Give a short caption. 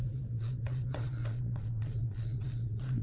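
Semogue 2000 boar-bristle shaving brush scrubbing lather into a few days' stubble in quick back-and-forth strokes, a dense rapid rubbing, over a steady low hum.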